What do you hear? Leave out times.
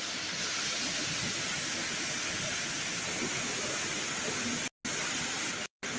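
Box 150 motorized corn sheller running steadily, with a dense rushing hiss of shelled maize kernels pouring and rattling out of the machine.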